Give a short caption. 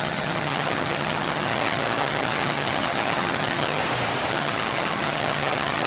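Water rushing through the gates of a river barrage and churning white below it: a steady, unbroken rush.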